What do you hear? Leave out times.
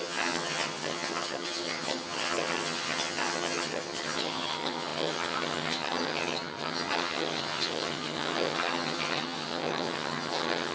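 Oil filter production-line machinery running with a dense, continuous clatter of overlapping knocks and rattles.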